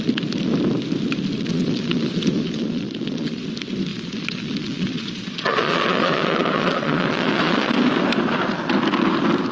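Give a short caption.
Thunderstorm: steady rain falling, with scattered drops ticking and a low rumble of thunder underneath.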